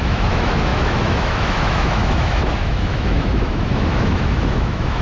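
Small ocean waves breaking and washing up the sand, a steady hiss of surf, with gusty wind buffeting the microphone underneath.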